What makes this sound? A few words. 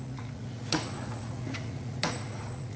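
knocking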